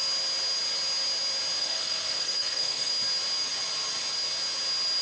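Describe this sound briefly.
Dust-extraction vacuum running steadily, drawing air through the hose of a hand sanding block during dry sanding of primer, with an even high-pitched whine over a hiss.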